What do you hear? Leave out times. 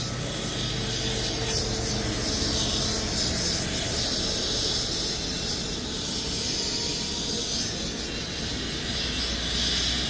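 Gas welding torch flame hissing steadily while it welds aluminium.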